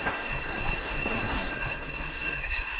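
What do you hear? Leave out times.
Electric train at a station platform: a steady high electrical whine made of several pitches, over a low rumble.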